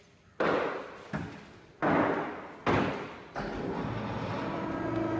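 Four loud knocks and bangs during the loading of heavy aluminium coils onto a pickup's bed, each dying away with echo, the second and fourth loudest. From about three and a half seconds a steady mechanical hum with a low drone takes over.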